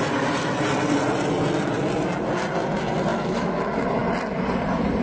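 Jet fighter's engines heard from the ground during a flypast: loud, steady jet noise, with the low rumble growing stronger as the jet moves off.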